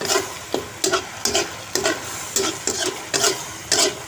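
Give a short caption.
Shrimp in oyster sauce sizzling and bubbling in a wok.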